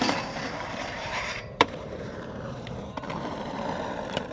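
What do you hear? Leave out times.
Skateboard wheels rolling on concrete.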